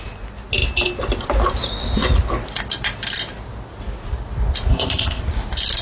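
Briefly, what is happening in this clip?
Metal clinks and rattles of hand tools on a scooter horn and its mount, with a few short tinny dings from the horn as it is tried while its adjusting screw is set. The new horn only taps weakly instead of blaring: it turns out to be faulty.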